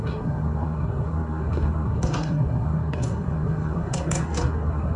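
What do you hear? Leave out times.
Irregular small clicks and taps of metal fittings as a telescope is being bolted onto its tripod mount, over a steady low hum.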